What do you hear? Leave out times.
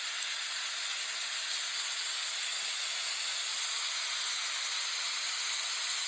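Torrential rain and rushing floodwater making a steady, even hiss.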